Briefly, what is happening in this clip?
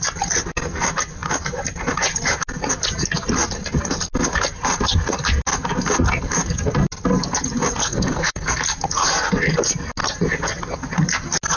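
Close-up eating sounds: wet chewing and lip-smacking of rice and curry eaten by hand, with fingers squishing and mixing the rice on a plate. They come as many small, irregular clicks and smacks.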